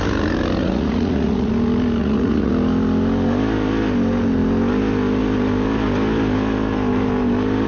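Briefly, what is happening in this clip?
The Can-Am Outlander XMR 1000R's 976cc Rotax V-twin engine running under load, its pitch rising and falling again and again with the throttle.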